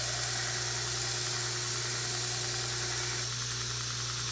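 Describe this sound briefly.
Belt grinder running with a steady motor hum while a knife's handle scales are ground against the abrasive belt at the contact wheel.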